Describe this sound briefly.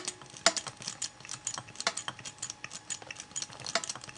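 Refrigeration service ratchet wrench clicking as it turns a king valve stem inward, front-seating the valve: a long run of quick, irregular metallic clicks with short pauses between strokes.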